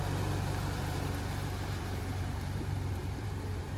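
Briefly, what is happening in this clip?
Kubota M6040SU tractor's diesel engine running steadily under load as it pulls a rotary tiller through a flooded rice paddy.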